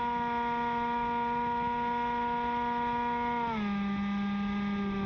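Hawk Sky RC plane's electric motor and propeller whining steadily in flight. About three and a half seconds in, the pitch slides down and settles lower as the motor slows.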